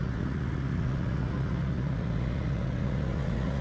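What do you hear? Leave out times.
Four-wheeler (ATV) engine running steadily under way, its pitch dipping and coming back up a few times as the throttle and speed change.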